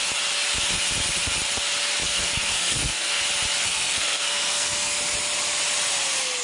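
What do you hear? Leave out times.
Angle grinder spinning up at once to a steady high whine and grinding down the plastic hub of a washing machine pulsator, with irregular scraping as the disc bites.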